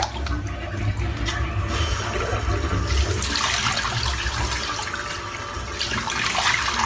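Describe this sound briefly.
Bathroom tap running into a sink, with intermittent splashing as water is scooped up in rinsing after a wet shave.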